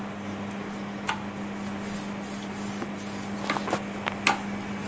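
Kitchen range hood fan running with a steady hum. A few short knocks and taps from a wooden rolling pin rolling out paratha dough on a board, once about a second in and a small cluster near the end.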